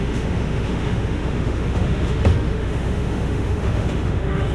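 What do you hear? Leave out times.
Steady low rumble of a Mercedes-Benz city bus's engine, heard from inside the passenger cabin while the bus stands nearly still.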